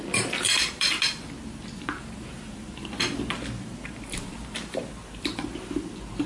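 Metal fork and spoon clinking and scraping against a ceramic plate: a quick run of sharp clinks about half a second in, then scattered lighter taps.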